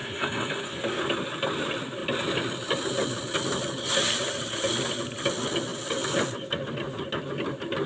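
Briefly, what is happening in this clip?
Foot-pedal rice drum thresher whirring and rattling continuously as bundles of rice stalks are pressed against its spinning toothed drum, the clatter swelling each time a fresh bundle is fed in.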